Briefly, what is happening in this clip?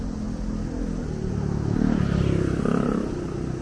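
Street traffic.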